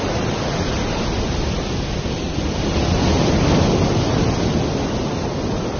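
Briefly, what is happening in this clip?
Sea surf breaking over boulders onto a sandy shore.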